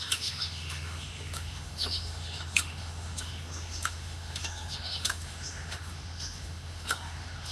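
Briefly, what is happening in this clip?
Scattered short clicks of eating and utensils, with birds chirping in the background and a steady low hum.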